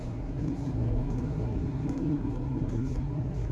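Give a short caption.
White 145 diesel tractor engine running steadily under load, heard from inside its cab, with a combine harvesting corn alongside blended into the drone.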